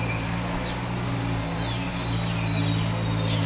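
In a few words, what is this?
bird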